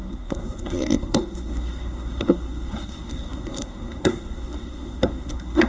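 Nippers cutting through a tough rubber trim rib on a seat frame: a few separate sharp snips and clicks, the loudest about a second in, against a low hum.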